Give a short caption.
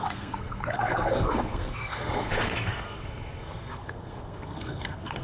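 Water sloshing and lapping around an inflatable paddle board as it moves.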